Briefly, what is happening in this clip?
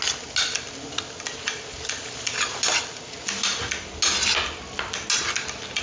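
Metal spatulas clattering, tapping and scraping on a teppan griddle while fried rice is chopped and tossed, in quick irregular clicks.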